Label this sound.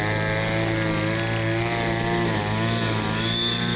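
engine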